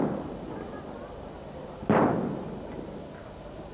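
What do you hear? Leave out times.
Traditional Maltese aerial firework shells bursting.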